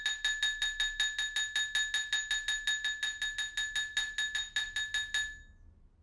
Sound effects > Other
Glass applause 22
applause, cling, clinging, FR-AV2, glass, individual, indoor, NT5, person, Rode, single, solo-crowd, stemware, Tascam, wine-glass, XY